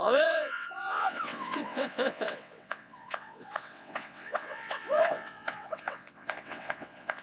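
A loud yell about half a second in as a person is thrown into a swimming pool, then the splash and water churning, with whooping and laughter from the people at the poolside.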